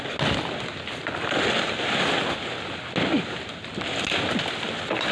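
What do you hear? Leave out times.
Irregular sharp knocks and cracks with rough crashing noise between them: a scuffle with a snared wild boar, picked up by a phone lying on the ground.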